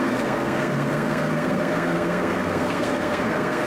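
Steady background hiss with a faint hum in a meeting room, no speech.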